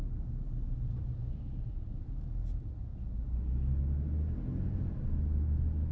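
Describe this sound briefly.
Car driving: a low, steady rumble of road and engine noise.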